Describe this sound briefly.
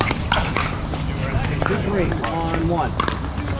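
Irregular sharp pops of pickleball paddles striking plastic balls, many of them from neighbouring courts, with people's voices in the background.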